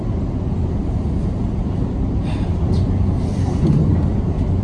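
Steady low rumble of heavy demolition machinery running, with a constant low engine hum, heard through a closed window. A couple of faint knocks come about halfway through.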